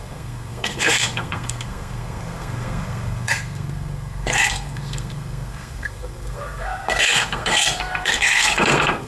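Metal ladle scraping and clinking against a metal wok and a plate as cooked stir-fry is scooped out. The strokes are scattered at first, with one sharp clink about three seconds in, then come closer together and louder near the end.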